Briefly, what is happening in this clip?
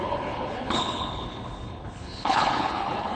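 Hand pelota rally.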